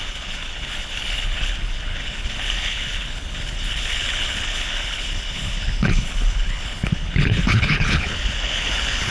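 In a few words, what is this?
skis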